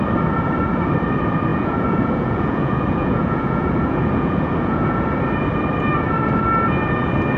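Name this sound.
siren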